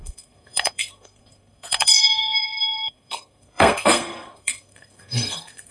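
Eating by hand: soft chewing and food-handling clicks, with a knock about three and a half seconds in. About one and a half seconds in, a single clear bell-like ding rings for about a second and stops sharply.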